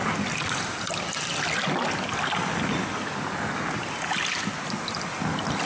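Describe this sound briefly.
Paddle strokes in the water of an inflatable canoe: faint, irregular splashes and drips.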